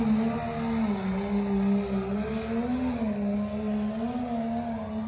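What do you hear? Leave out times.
Pulling tractor's engine running hard under load as it drags a weight-transfer sled down the track, its pitch wavering up and down.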